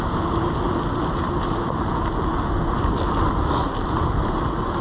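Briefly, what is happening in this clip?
Steady wind buffeting the microphone of a bicycle rider, over the hiss of bicycle tyres rolling on rain-soaked pavement.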